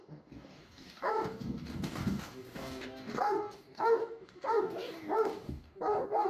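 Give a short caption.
A dog barking over and over at a toy truck, short barks often in quick pairs.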